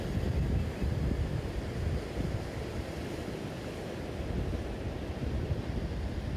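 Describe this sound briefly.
Ocean surf washing over shoreline rocks, a steady loud rush, with wind buffeting the microphone in gusts.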